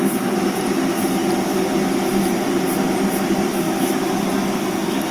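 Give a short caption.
Steady low room hum, even throughout, with a few faint ticks.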